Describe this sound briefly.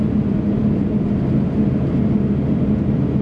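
Steady low drone of an airliner's engines heard from inside the cabin while taxiing, a constant hum with a few steady low tones.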